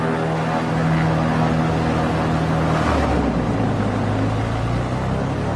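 Cessna 310Q's six-cylinder Continental piston engine and propeller running at run-up power, heard in the cockpit. About halfway through, the engine note drops lower as the propeller lever is pulled back and the governor coarsens the blade pitch. Near the end the note climbs back as the lever goes forward again: the propeller check of the run-up, showing the prop governor working.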